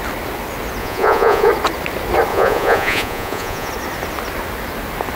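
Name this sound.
dog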